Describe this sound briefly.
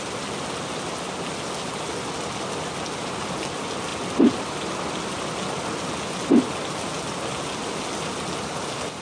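Steady rainfall hissing.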